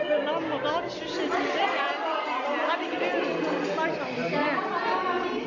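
Crowd chatter: many voices talking over one another in a large hall.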